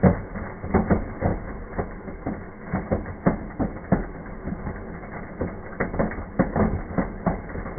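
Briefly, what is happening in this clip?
Firework fountain and sparklers burning in a fireplace: a dense, irregular crackle of sparks that keeps up throughout.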